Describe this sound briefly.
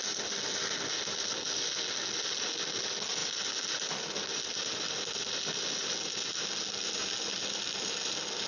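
Stick (SMAW) welding arc burning an E6013 rutile electrode on mild steel: a steady crackle and hiss that runs without a break.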